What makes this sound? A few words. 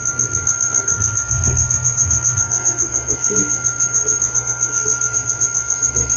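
cricket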